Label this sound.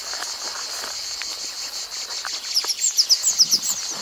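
insects and bird call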